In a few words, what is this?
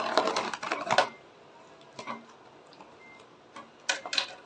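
scissors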